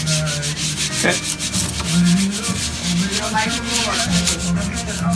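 A hand rubbing pallet tape, a wide sheet of adhesive paper, flat onto a screen-printing platen. It makes a quick, continuous run of dry rubbing strokes.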